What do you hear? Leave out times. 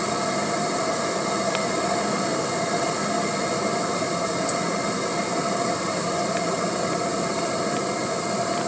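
Gas canister stove burner hissing steadily under a camping kettle as the water heats.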